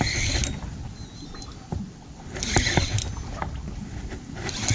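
Water lapping and splashing against the hull of a small drifting boat, surging about every two seconds, with a few sharp knocks and a low rumble underneath.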